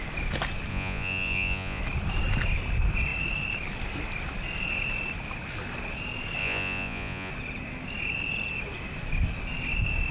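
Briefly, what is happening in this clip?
A night insect chirping.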